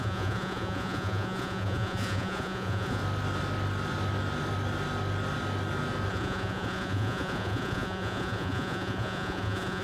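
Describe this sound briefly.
Steady mechanical hum: a low drone with a thin high whine over it, unchanging throughout.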